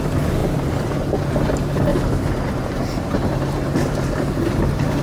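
Toyota Tacoma pickup's engine running at a steady low pitch as the truck crawls over a rocky gravel trail, with a few faint clicks of stones under the tyres.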